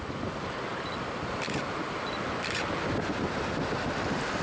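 Wind buffeting the microphone over surf washing onto the beach, with two short clicks about a second apart.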